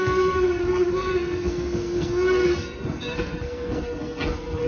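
Steam whistle of the Torch Lake steam locomotive held in one long chordlike blast that cuts off about three seconds in, over the steady rumble of the moving train and the clack of its wheels on the rails.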